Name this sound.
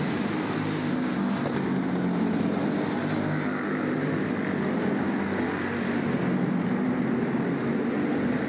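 race car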